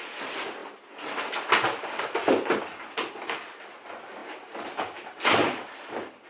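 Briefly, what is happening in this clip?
Large cardboard bike shipping box being hauled, tipped upright and shifted about: irregular scraping and rustling of cardboard with dull knocks, several louder scrapes spread through.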